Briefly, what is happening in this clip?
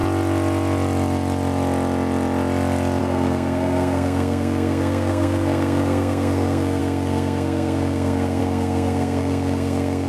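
Harley-Davidson motorcycle's V-twin engine revved up and held at high revs through a burnout, the rear tyre spinning on the pavement.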